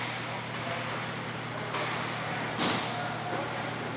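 Several sharp clacks of hockey sticks and ball or puck echoing around a large indoor rink, the loudest about three seconds in, over a steady low hum.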